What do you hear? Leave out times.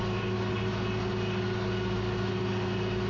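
A vehicle engine running at a steady speed, a constant low drone that does not rise or fall.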